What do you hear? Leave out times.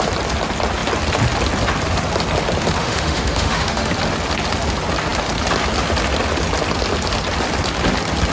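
Steady hiss of water spray pattering on the sea, with skipjack tuna slapping and thudding onto the deck one after another, over a low rumble.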